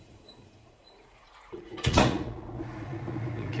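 Kenmore 800 series top-load washer, quiet at first, then about two seconds in the lid shuts with a sharp knock and the motor kicks right back in with a steady hum: the lid safety switch is closed again and the spin cycle resumes.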